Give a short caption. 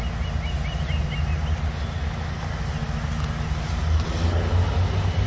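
Steady low background rumble.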